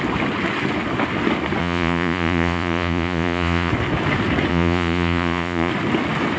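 Steady splashing and bubbling of a boiling hot spring vent at a lake's edge, mixed with wind.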